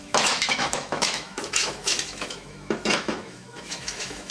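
Wooden toy train track pieces clattering and knocking against one another as they are handled, in a run of irregular clicks and clacks.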